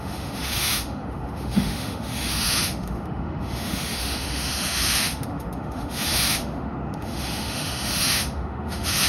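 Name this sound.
broom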